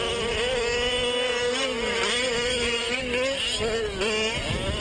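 Gas two-stroke engine of a 1/5-scale Losi 5ive-T RC truck, a Zen 29.5 cc with a Bartolone exhaust, held at high revs close by. Its pitch wavers up and down with the throttle, then drops and eases off about four and a half seconds in.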